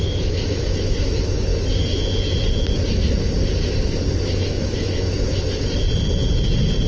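Crickets trilling at night: a steady high trill that runs in long stretches with short breaks, over a faint low rumble. A single sharp click comes about two and a half seconds in.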